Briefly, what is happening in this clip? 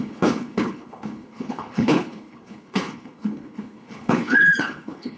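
Boxing gloves striking focus mitts in irregular single punches, each a sharp slap.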